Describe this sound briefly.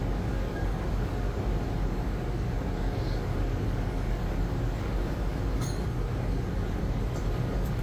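Steady, loud low drone of a processor trawler's machinery, unbroken throughout.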